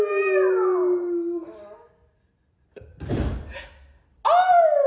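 Husky puppy howling: one long howl sliding down in pitch that dies away about two seconds in, a short breathy rush of noise, then a second howl starting near the end.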